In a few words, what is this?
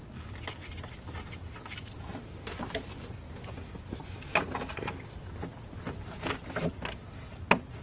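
bolts and tools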